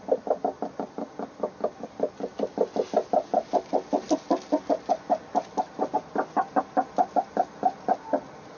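Sussex hen clucking in a fast, even run of short calls, about five a second, while she sits on the nest to lay an egg. The calls stop abruptly near the end.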